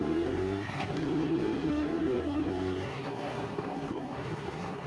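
Motorcycle engine pulling away and accelerating: the revs climb, drop with a gear change about a second in, climb again, then settle as it runs along the road.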